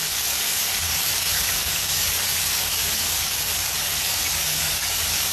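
Flour-battered chicken pieces deep-frying in a wok of hot oil: a steady sizzle.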